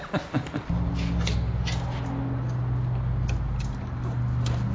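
A quick run of clicks for about a second, then a steady low mechanical hum that sets in suddenly and swells near the end, with faint scattered ticks of hand tools on metal.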